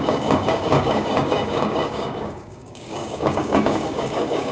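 Butter browning in a stainless steel sauté pan, sizzling and crackling as a Dover sole fillet is laid in to sear. The sizzle dips briefly a little past halfway, then picks back up.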